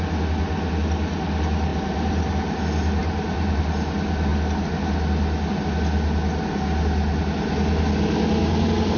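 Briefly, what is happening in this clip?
Two EMD G26 diesel locomotives.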